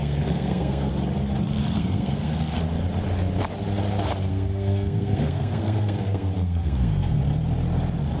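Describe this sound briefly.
Demolition derby car's engine, heard up close from its own hood, revving up and down again and again as it drives and reverses around the arena. Three short sharp bangs cut through it.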